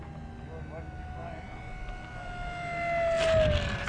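Electric motor and propeller of a 1100 mm RC Spitfire on a 3S pack, whining with its pitch slowly falling and growing louder as it comes in to land, then a rush of noise near the end as it touches down on grass.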